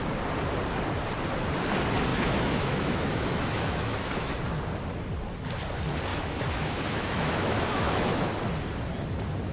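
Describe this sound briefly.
Surf breaking on a beach.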